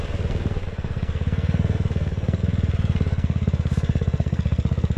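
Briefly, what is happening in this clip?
2022 CCM Spitfire Six's 600cc single-cylinder engine running through its baffled twin exhausts.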